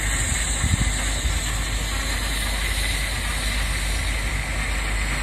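Steady low rumble and hiss of a parked Class 57 diesel locomotive idling, with a faint low thump about half a second in.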